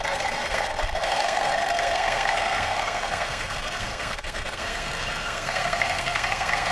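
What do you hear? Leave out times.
Handheld electric mixer running at a steady speed, its twin beaters whisking thin crêpe batter in a glass bowl.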